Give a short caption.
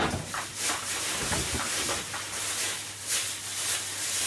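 Kitchen prep sounds.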